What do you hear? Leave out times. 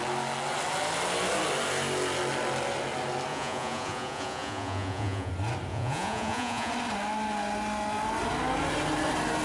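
Drag-racing cars running hard down the strip, engines revving and climbing in pitch as they accelerate.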